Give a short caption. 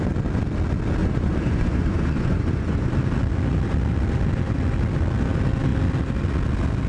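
Yamaha MT-03 motorcycle engine running at cruising speed under heavy wind rush.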